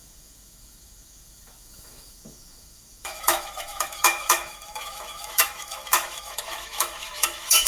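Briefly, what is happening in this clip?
A wire whisk beating sugar into a little milk in a small enamel saucepan to dissolve it, its wires tapping and scraping quickly against the pan, which rings with each tap.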